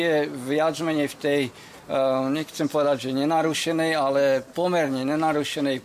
Trhovisko Zilinska
Unedited recording of a talk about local neighbourhood.
Bratislava, Slovakia, 13 June 2014, ~21:00